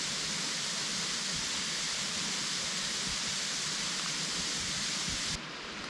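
Steady rain falling, a constant hiss. Near the end it cuts suddenly to a quieter, duller hiss.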